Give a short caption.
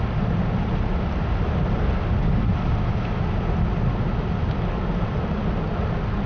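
Steady wind rush and low rumble on the microphone of a camera moving along on a bicycle.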